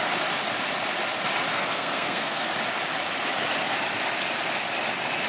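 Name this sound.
floodwater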